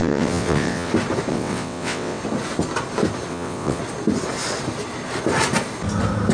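Boxer dog and puppy at play: scattered soft knocks and scuffling of paws and a plush toy on carpet. About six seconds in, a steady low hum starts.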